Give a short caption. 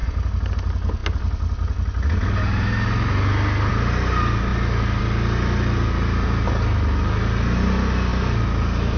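ATV engine running under way, its revs rising and falling with the throttle.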